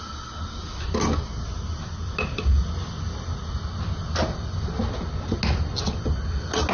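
A knife cutting a block of solid ghee in a glass bowl: scattered light clicks and taps of the blade against the glass, with a quick run of several taps near the end.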